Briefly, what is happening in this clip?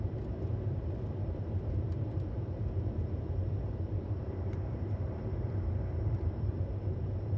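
Steady cockpit noise of a Bombardier Challenger 350 business jet on approach: airflow over the airframe and its twin rear-mounted Honeywell HTF7350 turbofans, a deep even rumble with a faint high whine above it.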